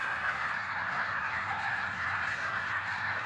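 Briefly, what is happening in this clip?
A huge flock of snow geese calling together, a continuous wall of overlapping honks with no single call standing out, at a steady level throughout.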